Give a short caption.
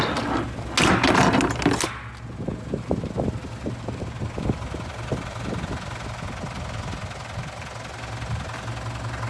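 Mitsubishi Canter truck's engine idling steadily.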